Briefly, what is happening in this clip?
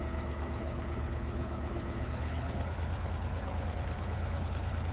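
Diesel train locomotive engine running.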